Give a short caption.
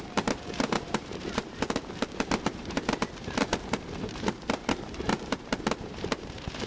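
Aerial fireworks display: a rapid, nearly unbroken run of sharp bangs and crackles from shells bursting and comets rising.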